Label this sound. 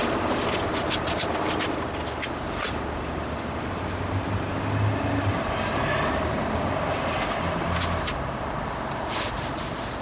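rumble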